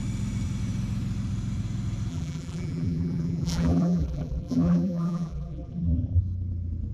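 Honda J35 V6 engine, freshly retimed and with its vacuum leaks capped, idling evenly. About halfway through it is blipped twice by hand at the throttle body, its pitch rising and falling each time before it settles back to idle.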